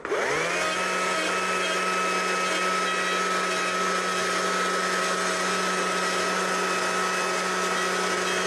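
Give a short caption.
Stihl carving chainsaw running steadily with a high whine as its bar cuts into a wooden bear's face.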